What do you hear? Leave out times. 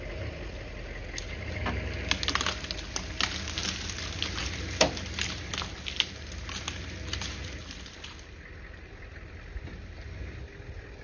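Pickup truck engine idling.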